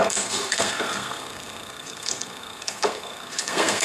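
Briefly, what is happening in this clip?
Small metal clicks and scrapes of a steel cotter pin being pried open and worked with pliers against a wooden spar, coming in short scattered clusters.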